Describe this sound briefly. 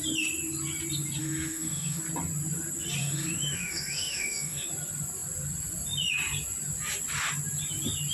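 Birds chirping in short scattered calls over a steady background hum.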